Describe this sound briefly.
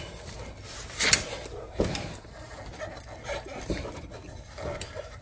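Rubber bump stop rubbing and scraping against its steel frame cup as it is twisted and forced by hand.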